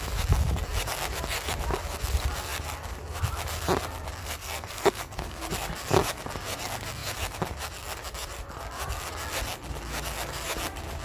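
Rubbing and rustling of a handheld phone's microphone as it is carried at walking pace, over a low rumble, with a few light clicks and taps.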